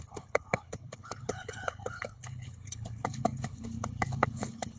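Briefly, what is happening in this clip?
Wooden pestle pounding turmeric slices in a small mortar.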